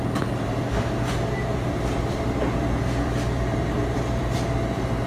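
Steady low mechanical hum of running equipment, with a few faint light clicks spread through it.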